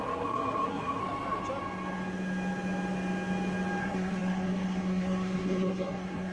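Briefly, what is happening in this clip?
Gautrain electric train pulling in at an underground platform.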